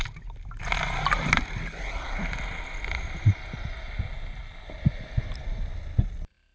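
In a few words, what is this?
speargun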